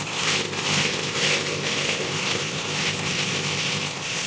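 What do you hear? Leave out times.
Modified two-wheel-drive pulling truck's racing engine running steadily while hooked to the sled.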